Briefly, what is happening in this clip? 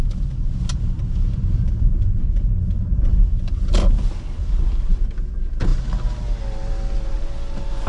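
Car cabin: the steady low rumble of a car's engine and tyres as it slows to a stop and moves off again at low speed.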